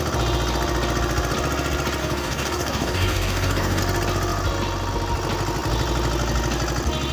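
Boat engine running steadily under way, with a rapid, even beat.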